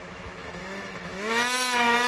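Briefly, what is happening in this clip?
Ski-Doo 600RS race snowmobile's two-stroke engine with a race can muffler, first ticking over quietly.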